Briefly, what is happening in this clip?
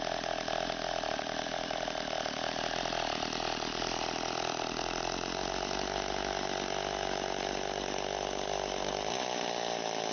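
McCulloch Mac 130 two-stroke chainsaw running steadily at idle.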